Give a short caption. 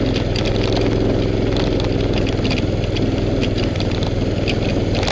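Mini bike's small engine: a few clicks and knocks.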